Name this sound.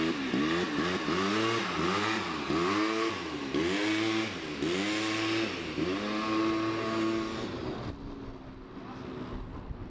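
quad bike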